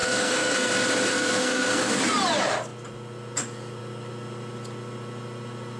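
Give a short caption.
Metal lathe spindle running at about 2,000 RPM, with a chrome-moly tube spun hard against a stationary tube to friction-weld them: a loud, steady machine noise carrying two steady whining tones.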